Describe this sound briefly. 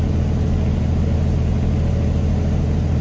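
A vehicle being driven at a steady speed: a constant low engine and road drone that holds the same pitch and level throughout.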